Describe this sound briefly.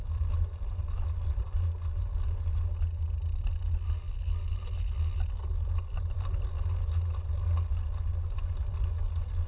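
Loud, steady low rumble of a handlebar-mounted camera on a cyclocross bike riding over bumpy grass, from wind and frame vibration on the microphone. A few sharp clicks and rattles come through as the bike hits bumps.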